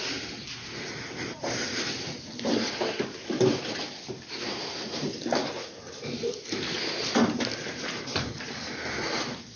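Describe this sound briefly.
Indistinct voices of people talking in a library, with a few short knocks.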